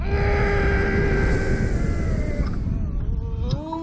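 A rider screams as the slingshot capsule is flung skyward: one long scream held on a steady pitch for nearly two seconds, then a rising cry near the end. Wind rumbles on the ride's microphone underneath.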